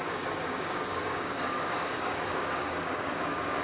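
Supermax G-2238 engine lathe running under power, a steady mechanical hum of the motor and geared headstock with faint constant whine tones.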